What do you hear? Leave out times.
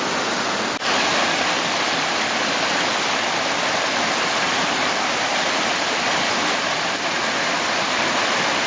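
Steady rush of a stream running over rocks, an even hiss-like roar of water.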